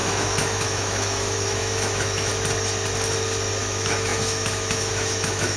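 Pen scratching faintly on paper as an equation is written, over a steady low hum.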